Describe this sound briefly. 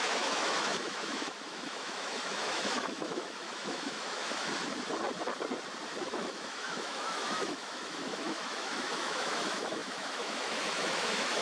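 Niagara Falls: a dense, steady rush of heavy water pouring over the brink into the gorge. The tone changes suddenly several times.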